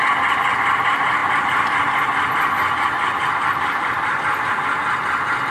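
Model freight train rolling past on the layout's track: a steady mechanical running sound that slowly fades as the model diesel locomotives pull away.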